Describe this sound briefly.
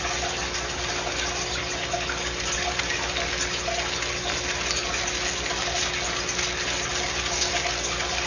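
Tap water running steadily into a sink.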